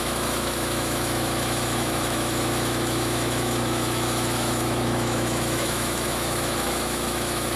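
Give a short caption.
Multi-purpose chopper-shredder-grinder machine running steadily under load, a continuous mechanical drone with a hiss of material being ground through its blades. Its low hum dips briefly a few times.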